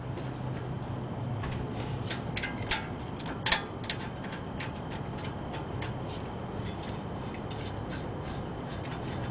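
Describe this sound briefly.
Front brake caliper of a Lexus SC430 being slid over new pads onto its bracket and lined up for its bolts by hand.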